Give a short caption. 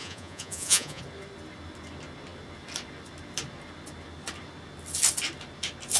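Clear sticky tape being peeled by hand off a plastic egg-shaped capsule: faint, scattered crackles and ticks.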